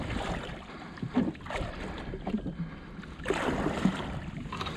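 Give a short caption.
Water lapping and slapping against a jet ski's hull, with wind buffeting the microphone.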